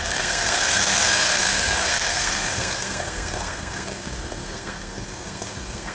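Water poured into hot oil and bitter gourd slices in a soapstone pot, hissing and sizzling. The sizzle swells about half a second in, then slowly dies down as the water cools the pan.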